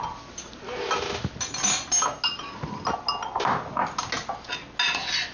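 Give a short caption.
Spoons clinking against ceramic bowls as people eat, in short, irregular clicks.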